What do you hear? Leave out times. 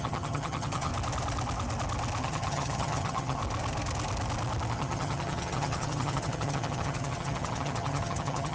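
Hot-bulb tractor engines running loud with a rapid, even popping exhaust beat, working under load pulling field implements across ploughed ground.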